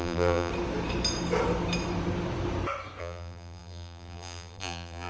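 A dog barking faintly a few times, with light metallic clinks from a steel bar and tube being handled at a bench vise. A steady background hum cuts off abruptly about two and a half seconds in.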